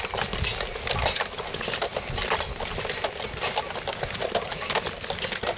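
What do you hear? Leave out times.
Many people's footsteps crunching on a dirt and gravel path at a brisk pace, mixed with the rustle and rattle of backpacks and clothing: a dense, irregular stream of crunches and clicks.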